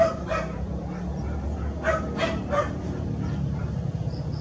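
A dog barking in short bursts: two barks just after the start and three more about two seconds in, over a steady low hum.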